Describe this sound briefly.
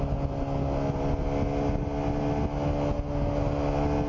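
Small sport motorcycle engine running steadily at highway cruising speed, with wind and road noise.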